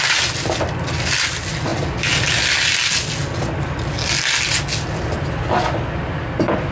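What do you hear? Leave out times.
Crisp rustling and crunching of fresh cabbage leaves being torn and handled on a cutting board, in several short bursts, over a steady low hum.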